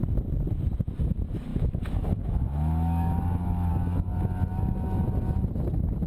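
Hyundai Elantra's stock exhaust, fitted with a test pipe in place of the second catalytic converter, rumbling as the car drives, with wind buffeting the microphone. About two and a half seconds in, the note settles into a steady drone for about three seconds, then goes back to a rougher rumble.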